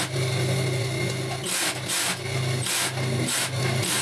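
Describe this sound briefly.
Overlock machine (serger) running as it stitches and trims a fabric side seam.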